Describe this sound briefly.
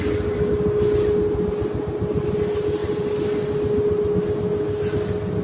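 Ship's steering gear machinery running: a steady mechanical rumble with a constant humming whine.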